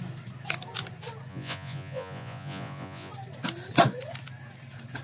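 A few short, sharp clicks of a screwdriver against a washing-machine gearbox housing, the loudest about four seconds in, over a steady low hum.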